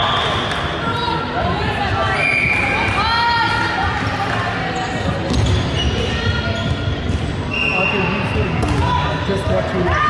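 Indoor volleyball rally in a large hall: the ball is struck hard once about halfway through, among short high squeaks and players' calls that echo around the hall.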